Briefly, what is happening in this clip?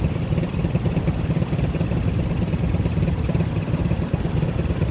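Honda Click 125i scooter's single-cylinder engine running with a steady low rumble, mixed with even ride noise.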